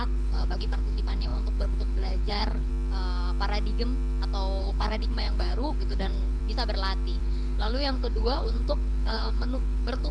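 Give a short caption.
Loud, steady electrical mains hum on the video-call audio, with a person's voice talking faintly underneath it.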